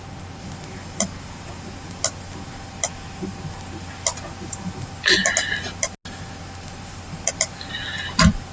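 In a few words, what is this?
computer mouse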